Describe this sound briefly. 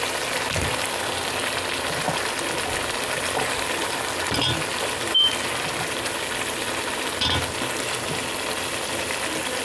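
Curry paste with grated cucumber sizzling steadily as it fries in hot oil in a metal pot.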